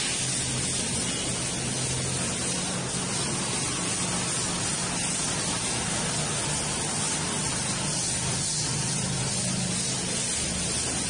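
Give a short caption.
A duster wiping chalk off a chalkboard: repeated rubbing strokes, a steady hiss that pulses with each stroke.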